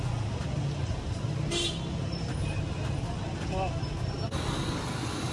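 Busy street noise: a steady traffic rumble with car horns tooting and voices of people nearby.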